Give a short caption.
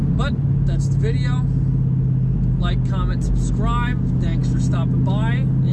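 Steady engine and road drone heard inside the cabin of a moving car, with a low hum throughout. A man's voice comes and goes over it in short stretches.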